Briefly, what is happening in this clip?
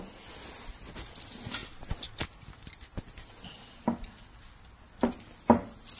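A few sharp, separate knocks and clinks of a spoon and coffee beans against a stone mortar, between short rustles of a paper coffee bag.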